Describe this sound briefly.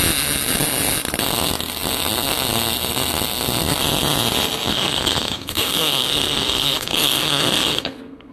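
Wire-feed welder's arc crackling steadily as a weld bead is run on a trailer fender.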